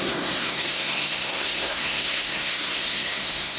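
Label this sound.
water filling tank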